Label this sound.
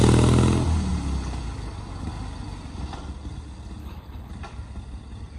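motorcycle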